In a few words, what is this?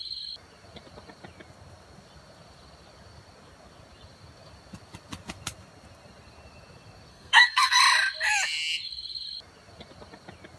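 rooster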